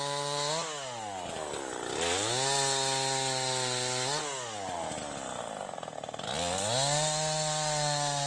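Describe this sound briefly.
Stihl 070 two-stroke chainsaw cutting dead wood.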